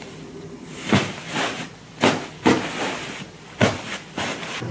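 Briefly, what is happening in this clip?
Packaging handled during an unboxing: dense rustling and crinkling of plastic wrap and cardboard.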